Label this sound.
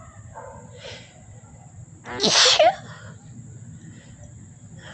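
sneeze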